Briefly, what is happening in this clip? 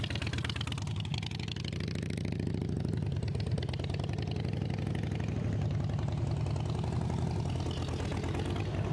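2007 Harley-Davidson Dyna Street Bob's Twin Cam 96 V-twin running through Vance & Hines Short Shots exhaust as the bike is ridden in slow loops, the engine note rising and falling in pitch over and over with the throttle.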